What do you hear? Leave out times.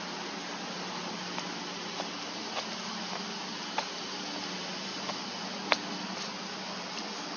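Insects, crickets or similar, trilling steadily: an even, rapid, high-pitched pulsing that never stops. A few faint sharp clicks stand out now and then.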